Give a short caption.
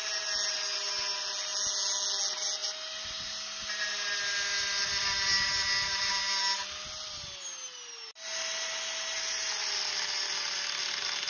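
Angle grinder with a thin cut-off disc running at speed and cutting through steel bar, a steady high whine over the hiss of the disc biting the metal.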